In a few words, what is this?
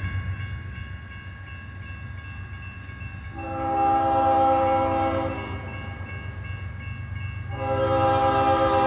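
train horn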